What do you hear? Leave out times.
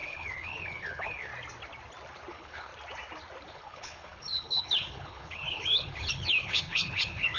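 Songbirds chirping and twittering in quick high notes, in three bouts with short pauses between, over the steady rush of a shallow stream running over rocks.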